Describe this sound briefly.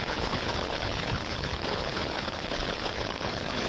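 Heavy rain falling steadily on muddy floodwater: a dense, even hiss with no break.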